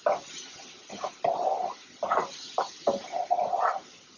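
Diced onion and bell peppers being stirred in a nonstick frying pan, the utensil scraping and tapping irregularly against the pan over a faint sizzle of the vegetables sautéing in oil.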